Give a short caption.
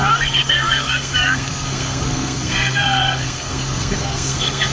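Kawasaki SXR 800 stand-up jet ski's two-stroke twin engine running under way with a steady hum.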